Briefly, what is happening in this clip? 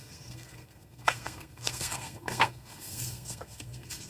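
Pages of a paperback coloring book turned one after another and pressed flat by hand: soft, irregular rustles and swishes of thin printer-grade paper, over a faint steady low hum.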